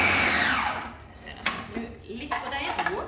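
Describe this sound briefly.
Bosch food processor motor running loudly with a steady whine as it blends raw fish, potato and spices into fish-cake mince.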